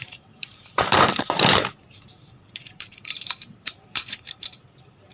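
Hands handling a pistol and its cartridge right against the phone microphone: a loud scraping rustle about a second in, then a string of light clicks and taps.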